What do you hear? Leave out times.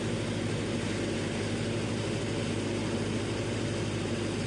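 Boeing 787 jet airliner on final approach.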